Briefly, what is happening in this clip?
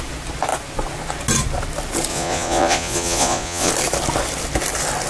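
Clear plastic shrink wrap being torn and peeled off a trading-card box, crinkling.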